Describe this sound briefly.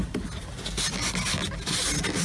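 Hands pushing a wire and the corrugated rubber wiring boot back into a car's door jamb.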